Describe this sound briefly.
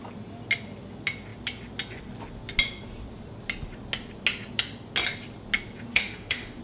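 Metal spatulas striking a cold stone plate as ice cream is chopped and mixed on it.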